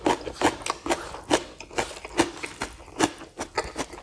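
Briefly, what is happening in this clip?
Close-miked eating sounds: chewing with crisp crunches and wet mouth clicks.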